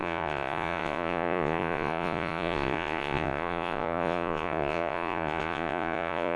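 Church tower bells ringing changes: a steady run of overlapping bell strikes, each bell ringing on under the next.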